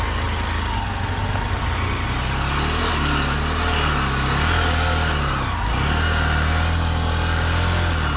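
Honda Shine motorcycle's single-cylinder four-stroke engine pulling at low speed over a rough dirt track, its note rising and falling several times with the throttle.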